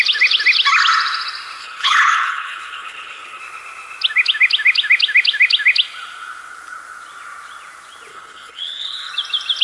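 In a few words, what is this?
songbird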